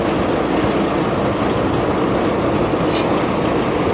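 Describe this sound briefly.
A fire engine's diesel engine running steadily, heard up close.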